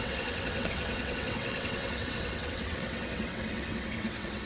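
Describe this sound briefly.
Velleman K8200 3D printer running a print: a steady hum and whine from its stepper motors and cooling fans.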